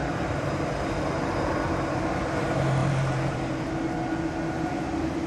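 Toyota Alphard minivan running and creeping slowly forward, with a steady hum. It is being driven forward to compare against the noise it makes when reversing.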